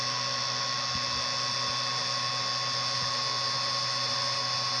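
Creality Ender 5 3D printer running during auto-home: a steady electrical hum with a thin high whine from its motors and fans.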